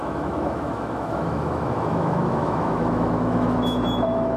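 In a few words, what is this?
diesel train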